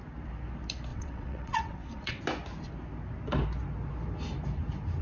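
Plastic ketchup squeeze bottle squirting, with about five short sputters and clicks. One near one and a half seconds in has a brief falling squeak, and the strongest comes about three and a half seconds in.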